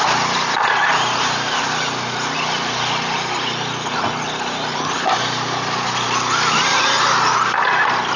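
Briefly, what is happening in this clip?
Electric 1/10-scale 4WD RC buggies racing on a dirt track: motor and drivetrain whine rising and falling in pitch as the cars accelerate and slow, over the hiss of tyres on dirt. A few sharp clacks, as of a car landing or hitting the track boards, stand out.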